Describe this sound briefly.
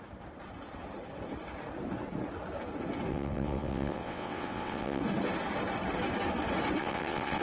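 Maddoxjets Cyclone 50 pulsejet engine running on the moving jet skateboard, heard as a rough buzzing noise mixed with wind and road noise, growing steadily louder.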